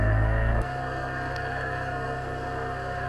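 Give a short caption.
Motorboat engine running steadily.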